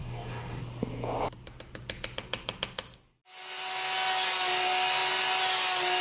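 A quick run of about a dozen clicks, then, after a short break, a flexible-shaft rotary tool running steadily with a high whine as its bit works the elk-horn knife handle.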